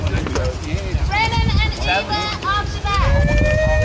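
People's voices talking and calling out, some high-pitched, with one long held call starting about three seconds in. Under the voices there are a few light knocks and a steady low rumble.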